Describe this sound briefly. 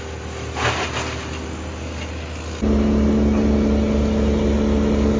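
Diesel machinery running at a tree-removal job: the Schaffer mini loader's engine working, with scattered cracks and knocks of brush being handled.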